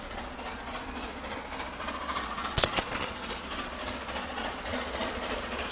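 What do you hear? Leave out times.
AC16 steam locomotive hauling a passenger train toward the listener, its exhaust and the wheels on the rails growing steadily louder as it draws close.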